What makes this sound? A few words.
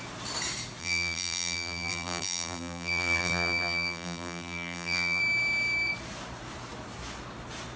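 alarm buzzer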